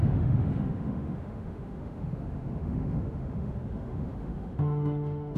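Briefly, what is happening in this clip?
Thunderstorm.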